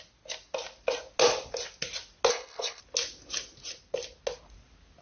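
A hand tapping the bottom of an upturned plastic cup, about fourteen quick knocks at about three a second, to knock a thick yogurt, egg and cheese mixture out of it. The knocks stop shortly before the end.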